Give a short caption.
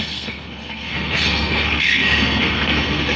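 Double-decker passenger coaches of a diesel-hauled express rolling past at close range, with steady wheel-and-rail rumble and clattering.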